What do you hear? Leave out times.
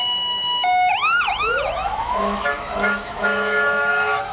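Several fire-apparatus sirens sound at once.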